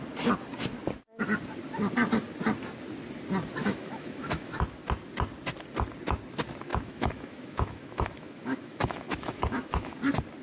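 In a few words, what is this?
chopping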